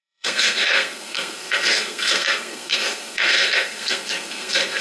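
Kitchen knife dicing cherry tomatoes on a plastic cutting board: a run of irregular knife taps, about two a second, starting about half a second in.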